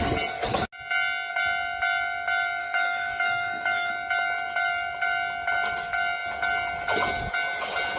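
Kintetsu electric train running past, cut off abruptly about half a second in. A railway level-crossing alarm bell then rings steadily at about two strokes a second, and a train's running noise rises again near the end.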